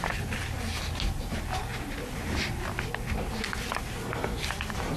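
Sheet of paper being folded and creased by hand: irregular crinkles and light taps, over a low steady hum.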